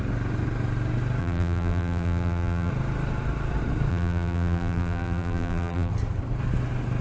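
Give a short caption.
Motorcycle engine running steadily while riding.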